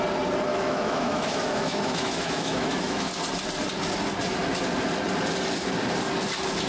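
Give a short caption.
Makita DUB363 cordless blower-vacuum running in vacuum mode: its fan spins up and winds down briefly.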